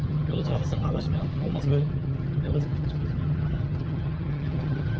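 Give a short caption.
Car cabin noise while driving, a steady low rumble of engine and road, with indistinct voices coming and going over it.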